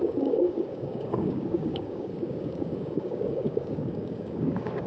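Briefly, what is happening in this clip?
Muffled underwater rumble and water noise picked up by an action camera in its waterproof housing as a freediver swims, with scattered faint clicks.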